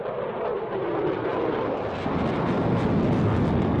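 Fighter jet engines at high thrust as the jet pulls up and hangs near vertical: a loud, steady jet noise. A deeper rumble builds in from about halfway through.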